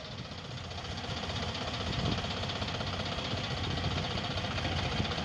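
Sonalika DI 740 tractor's diesel engine running steadily with a rapid knocking beat while the tractor is stuck in deep mud.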